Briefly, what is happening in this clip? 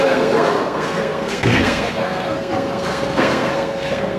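Ten-pin bowling.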